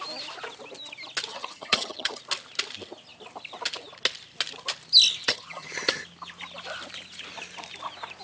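A flock of hens clucking and calling softly while pecking feed off gravelly ground, with many scattered sharp clicks. One louder call comes about four and a half seconds in.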